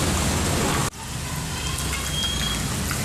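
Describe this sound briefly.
A hand squelching and squeezing raw boneless chicken pieces in a wet marinade of cornflour, spices and egg white in a stainless steel bowl, a steady crackly wet noise.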